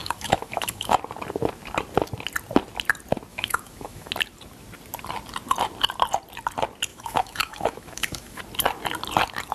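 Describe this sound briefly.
Close-miked chewing of raw spoon worm (gaebul), a steady run of rapid, sharp clicks as the firm flesh is bitten and chewed.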